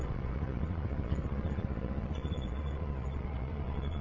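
Side-by-side UTV engine running steadily at low speed along a dirt trail, heard from on board as a low, even rumble.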